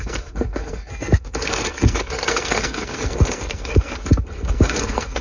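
Plastic bag crinkling and rustling as a new exhaust flap valve is taken out of its cardboard box, with a few short knocks from handling the box and part.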